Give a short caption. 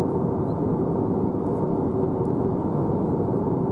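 Cabin noise of an Airbus A321-231 in flight, heard from a window seat: the steady hum of its IAE V2500 turbofans and the rush of air over the fuselage, with a couple of held drone tones running through it.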